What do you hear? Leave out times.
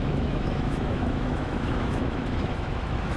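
Steady road-traffic noise with a low rumble and wind buffeting the microphone.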